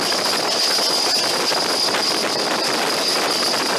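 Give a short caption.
Moving passenger train heard from an open window: a loud, steady rush of wind and wheels on the track, with a steady high-pitched hiss over it.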